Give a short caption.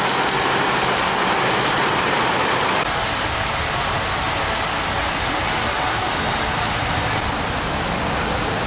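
Fountain water jets and a falling water curtain, a steady rushing splash of water pouring into a pool.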